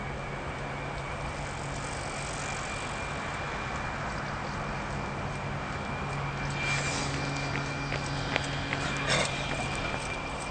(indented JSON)
{
  "title": "berlin wall of sound-gueffroy memorial. j.dickens 020909",
  "latitude": "52.46",
  "longitude": "13.47",
  "altitude": "37",
  "timezone": "Europe/Berlin"
}